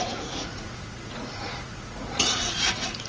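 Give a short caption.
A metal fork clinking and scraping against a tray in irregular short bursts as pieces of barbecue pork chop are scooped into tortillas.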